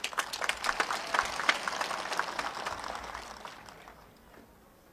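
Crowd applause: many hands clapping at once, dense at first and dying away over about four seconds.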